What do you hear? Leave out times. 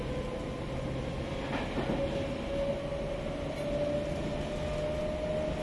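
Inside an MI84 RER B electric train on the move: the traction motors whine, the pitch rising slowly and steadily as the train accelerates.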